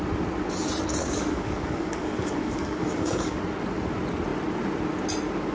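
Eating noodles with metal forks: several short clicks and scrapes of forks on plates, and noodles being slurped, over a steady background hum.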